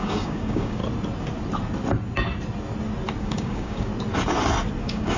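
Close-miked wet sucking and slurping as marrow is sucked out of a roasted marrow bone held to the mouth, with a couple of sharp clicks about two seconds in and longer slurps near the end.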